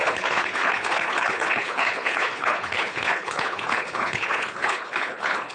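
Audience applauding, a dense spread of many hands clapping that begins to thin and fade near the end.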